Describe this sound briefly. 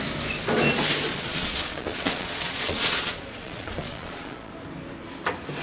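Otis Gen2 traction elevator heard from inside the car.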